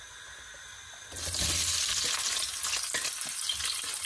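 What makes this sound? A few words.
frying onions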